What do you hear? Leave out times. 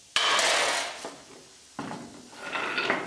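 Semi-automatic (MIG) welder tack- and stitch-welding a patch onto a car's sill, in a string of short crackling bursts with pauses between them.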